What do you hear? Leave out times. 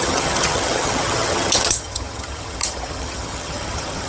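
Small plastic clicks and snaps as the parts and joints of a plastic action figure are handled and pressed together, scattered irregularly.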